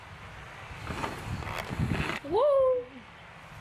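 A low rumbling noise lasting about a second, then a woman's short wordless vocal sound about two and a half seconds in, rising and then falling in pitch.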